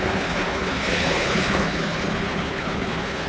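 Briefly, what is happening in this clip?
Road traffic.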